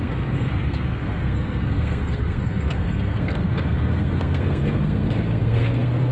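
Car driving, heard from inside the cabin: steady engine hum and road rumble, with the hum getting stronger about four and a half seconds in.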